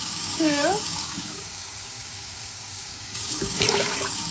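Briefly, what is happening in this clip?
Water being poured into a pot of dry yellow split peas, one measured cup at a time.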